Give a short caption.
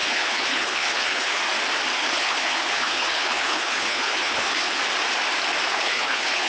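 Heavy rain pouring steadily onto standing floodwater, a constant even hiss without letup.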